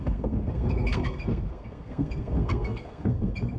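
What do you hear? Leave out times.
Mack Rides log flume ride running, heard from inside the boat.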